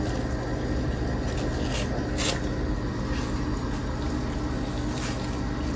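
Protective paper sheet from a new laptop being lifted off the keyboard and handled, giving a few short soft crinkles, the loudest about two seconds in, over a steady low hum.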